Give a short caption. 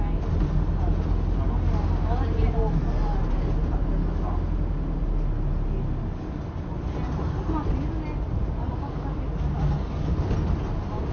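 Inside an Alexander Dennis Enviro400H MMC hybrid double-decker bus on the move.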